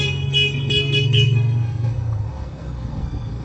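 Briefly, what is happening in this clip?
Motorcycle engine running under way, with a low rumble.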